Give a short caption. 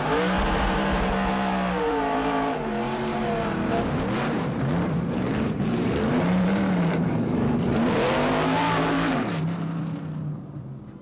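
Straight-piped V8 of a 1970 Camaro Trans Am race car, loud, revving up and down again and again as it is driven hard.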